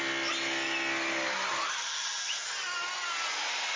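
Corded electric drill running continuously while drilling a hole into the wall, with a toddler crying and wailing over the noise.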